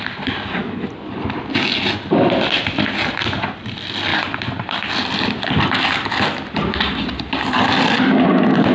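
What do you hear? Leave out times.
Packing tape being peeled and torn off a cardboard box, with crinkling and crackling throughout.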